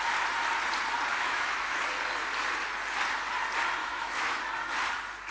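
Audience applause from a crowd in a hall, a dense steady clatter of many hands that, in the second half, starts falling into rhythmic in-time clapping, roughly three claps every two seconds.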